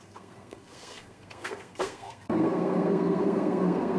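A few faint clicks, then from about halfway a Cosori air fryer running with a steady fan hum while it cooks at 200 °C.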